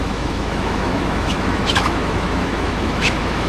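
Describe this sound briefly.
Steady outdoor wash of wind and surf on a tropical beach.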